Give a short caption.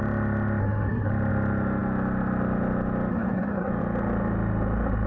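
Motorcycle engine running on a downhill mountain road, its pitch falling and rising gently several times as the rider eases off and picks up speed through the bends.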